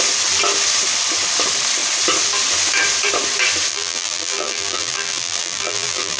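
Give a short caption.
Small onions, green chillies, tomatoes and curry leaves sizzling in hot oil in an aluminium pot while a metal ladle stirs and sautés them, clinking and scraping against the pot.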